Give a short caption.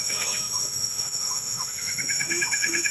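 Outdoor nature ambience.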